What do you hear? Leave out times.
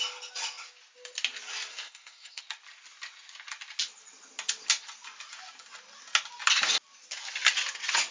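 Irregular metallic clinks, taps and knocks of a metal gear housing and a screwdriver as the housing is handled and screwed onto a small four-stroke engine.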